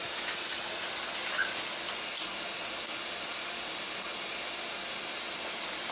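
Steady hiss of background noise, with a few faint clicks as gloved hands handle the plastic ViziLite light stick, the clearest about two and a half seconds in.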